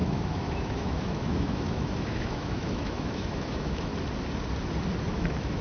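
Rain falling on pond water: a faint, even hiss with scattered small drop ticks.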